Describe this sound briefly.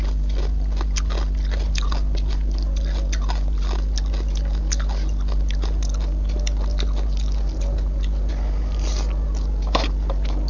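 Close-miked mouth sounds of a person eating rice and curry by hand: chewing and biting with many scattered sharp clicks, a few of them louder, over a steady low hum.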